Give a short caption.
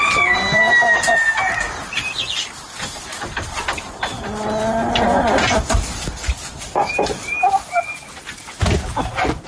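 Chickens and guinea fowl clucking and calling in scattered bursts.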